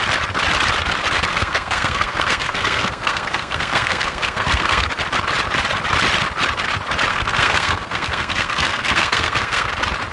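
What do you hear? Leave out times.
Wind rushing over and buffeting the microphone of a motorcycle at motorway speed: a steady, loud hiss with constant crackling, the engine and tyres buried underneath.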